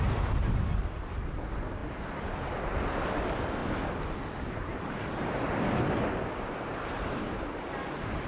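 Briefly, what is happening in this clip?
Small Mediterranean waves breaking and washing up a sandy shore.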